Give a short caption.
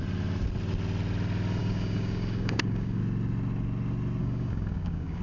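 Yamaha V Star 1300's V-twin engine pulling away and accelerating. Its pitch climbs.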